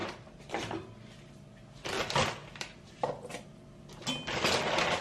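Short bursts of clatter and rustling from hair products and other things being picked up and handled close to the microphone, about six times, the longest near the end.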